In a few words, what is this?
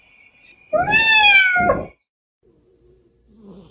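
cat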